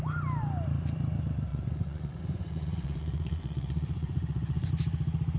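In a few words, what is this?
dirt bike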